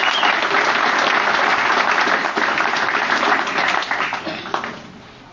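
Audience applauding, the clapping dying away about four seconds in; a single sharp knock just before the end.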